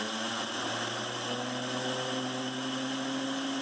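Countertop blender motor run in a single pulse of about four seconds, mixing cornmeal cake batter after the baking powder has gone in. Its pitch steps up a little partway through, and it stops sharply at the end.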